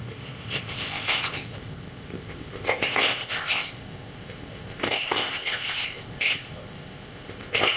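Serrated knife sawing through small steaks on a glass plate, the blade scraping and clinking against the glass in four short bouts of strokes, with one sharp clink a little past the middle.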